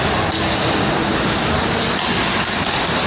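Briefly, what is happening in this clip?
Ice hockey play on the rink: skate blades scraping the ice under a steady hiss, with a string of sharp clacks from sticks and puck.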